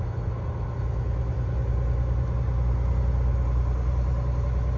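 Vehicle engine idling with a steady low hum, growing a little louder about a second in.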